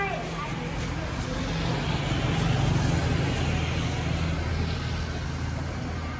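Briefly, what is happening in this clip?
Street traffic.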